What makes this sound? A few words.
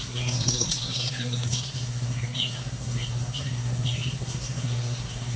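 songbird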